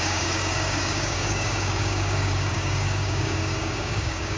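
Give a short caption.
Idling V8 of a 2009 Pontiac G8 GT with a ProCharger D1 supercharger and a custom-ground cam, running at a steady idle.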